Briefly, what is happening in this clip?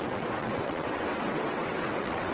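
Shallow rocky stream rushing steadily over stones and small riffles: a continuous, even sound of running water.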